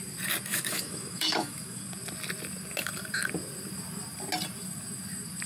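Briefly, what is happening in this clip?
Cleaver cutting a raw stingray on a wooden chopping board.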